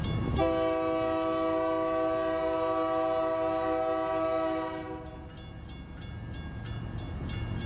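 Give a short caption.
BNSF diesel locomotive's air horn sounding for the grade crossing: a long blast, a short one.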